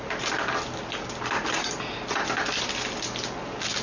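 Plastic wrap on a perfume box crinkling and clicking as it is picked at by hand to get it open, in scattered small crackles with one sharp click near the end.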